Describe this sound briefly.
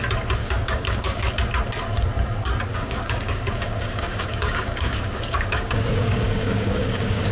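Eggs beaten briskly against a stainless steel bowl.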